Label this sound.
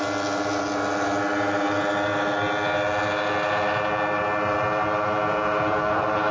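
outboard motor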